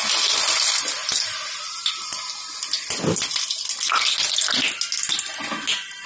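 Hot oil sizzling and crackling around a wheat samosa deep-frying in a kadai. The crackle is thick at first, then thins to scattered sharp pops and clicks as the samosa is lifted out on a perforated skimmer, and fades toward the end.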